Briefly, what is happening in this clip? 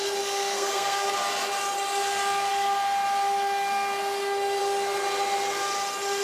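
The two spindles of a two-head CNC wood router running with a steady high whine.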